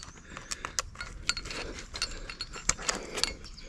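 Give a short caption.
Metal climbing gear (carabiners and cams on a harness rack) clinking and clicking repeatedly as the climber moves.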